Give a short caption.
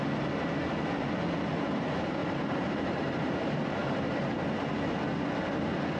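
Electric woodworking power tool running steadily on a wooden workpiece.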